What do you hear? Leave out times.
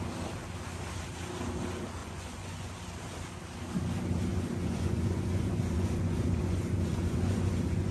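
A motorboat's engine runs steadily under wind buffeting the microphone and water rushing past the hull.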